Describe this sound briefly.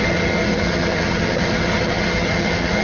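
Steady hum of an MD600N helicopter climbing out after lift-off, heard muffled through the cockpit intercom feed, with a few faint clicks.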